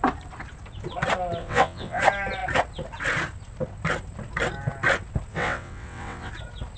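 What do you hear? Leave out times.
Goats bleating again and again, each call a short quavering cry.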